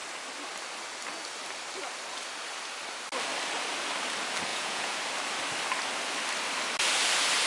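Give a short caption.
Minoo waterfall's falling water rushing as a steady, even hiss.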